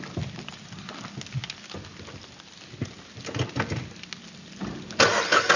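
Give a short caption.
Footsteps and light rustles on dry leaf litter.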